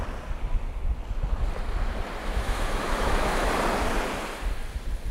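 Small surf breaking and washing on a sandy beach. One wash swells to its loudest about three and a half seconds in and then eases. Wind rumbles on the microphone throughout.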